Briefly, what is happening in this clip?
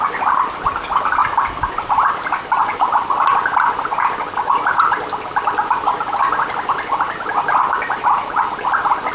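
Exhaled breath blown through a drinking straw into a glass of water, bubbling continuously in quick, dense pops. The carbon dioxide in the breath is being bubbled through the water to acidify it.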